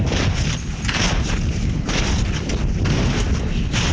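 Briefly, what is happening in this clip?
Footsteps crunching through deep snow at a steady walking pace, with trekking poles planted alongside, over a low rumble of wind buffeting the microphone.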